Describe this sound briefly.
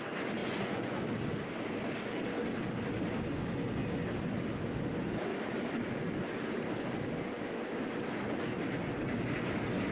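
Double-stack intermodal freight train's well cars rolling past: a steady, loud noise of steel wheels on rail, with occasional clicks.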